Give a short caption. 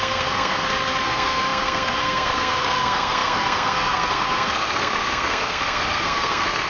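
AEG SB 500 RE corded impact drill boring a 20 mm hole in a wooden board with a spade bit. The motor runs steadily under load with a high whine and does not bog down.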